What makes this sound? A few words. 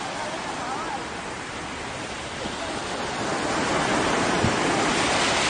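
ocean waves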